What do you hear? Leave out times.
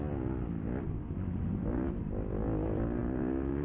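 A racing engine revving hard under load, its pitch climbing and dropping again and again.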